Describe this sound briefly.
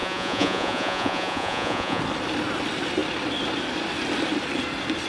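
Concrete mixer truck's diesel engine running steadily: a low, even hum over a wash of outdoor noise.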